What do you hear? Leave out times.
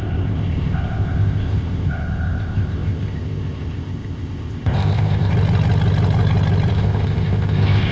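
A Chevy Silverado 1500's engine, just started on a newly installed fuel pump and fuel filter, idles steadily while a dash chime beeps a few times.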